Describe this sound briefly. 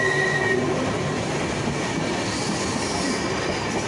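Manx Electric Railway tram, Winter Saloon No.19 hauling open trailer No.44, running along the track, heard from the open trailer: a steady rumble of wheels on rails.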